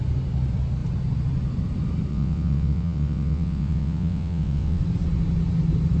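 A car driving at low town speed, heard from inside the cabin: a steady low drone of engine and road noise.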